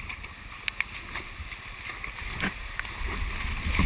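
Twigs and branches snapping and scraping, with steps squelching in wet mud, over a low rumble of wind and handling noise on the helmet-mounted camera's microphone that grows louder about three seconds in.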